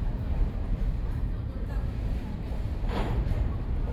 Ruifang, New Taipei City - Underpass